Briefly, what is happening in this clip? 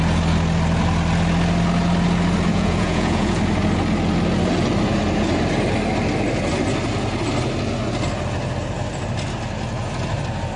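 John Deere 5310 tractor's diesel engine running steadily under load at about 1700 rpm in A1 gear, pulling a superseeder working the soil.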